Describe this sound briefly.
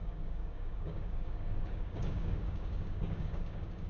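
Onboard running noise of a JR Hokkaido 721 series electric multiple unit, heard inside the passenger car: a steady low rumble from the wheels and running gear, with a few sharper knocks.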